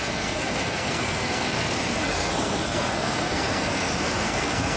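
Water pouring over a low weir and churning into white foam below: a steady rush of falling water.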